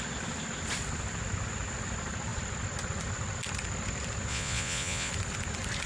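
Outdoor swamp ambience: a steady low rumble, a thin, steady high insect drone, and a few sharp clicks, the loudest a little under three and a half seconds in.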